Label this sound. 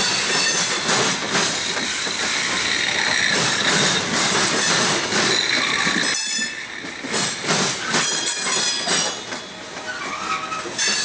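train wheels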